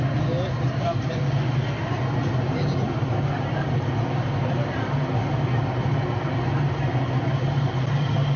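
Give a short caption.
Steady low motor hum of an electric potter's wheel spinning, with people talking in the background.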